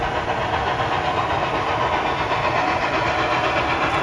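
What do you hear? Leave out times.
Denver and Rio Grande Western narrow-gauge K-28 steam locomotives 473 and mid-train helper 476 working a train, their exhaust and running noise steady and loud over the rush of river rapids.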